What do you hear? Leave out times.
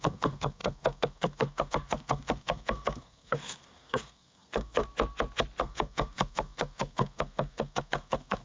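Large kitchen knife chopping onion on a wooden cutting board.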